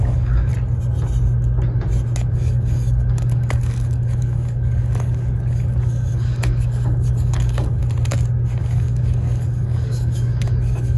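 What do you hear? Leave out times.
Dyed gym chalk being crushed and crumbled by hand in a bowl: continuous soft crunching and crackling with scattered sharp snaps as chunks break, a few louder ones late on. A steady low hum runs underneath.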